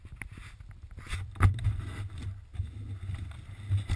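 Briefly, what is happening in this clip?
Wind buffeting the camera's microphone: a low rumble that rises and falls in gusts.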